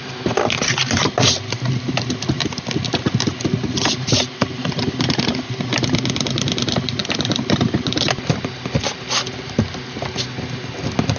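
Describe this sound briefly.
Hands handling a leather bag panel with a sewn-in zipper on a cutting mat.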